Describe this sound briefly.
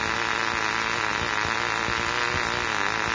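A small two-stroke Cox model glow engine spinning a two-blade propeller runs at full throttle, near 14,000 rpm.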